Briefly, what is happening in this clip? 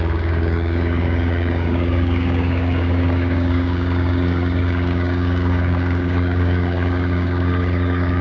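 Boat's Nissan TD27 four-cylinder diesel engine running flat out at a steady pitch, a loud unbroken drone over the rush of water and wind as the hull planes at speed.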